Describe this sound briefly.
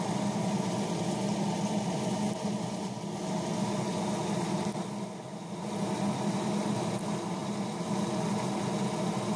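Kitchen range hood extractor fan running with a steady hum. A couple of brief knocks.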